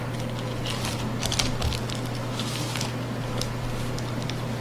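Fingers pressing and spreading sticky sushi rice onto a nori sheet on a bamboo mat sealed in a plastic bag: soft pats, squishes and light crinkles of the plastic, busiest in the middle, over a steady low hum.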